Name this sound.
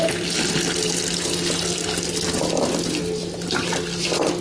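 water pouring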